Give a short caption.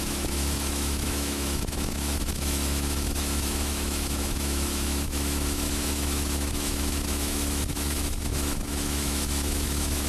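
A jon boat's outboard motor running at a steady pitch while the boat is under way.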